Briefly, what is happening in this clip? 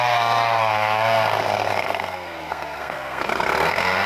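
Stihl 070 two-stroke chainsaw revving up from idle and running at high speed through a log, cutting it into slabs.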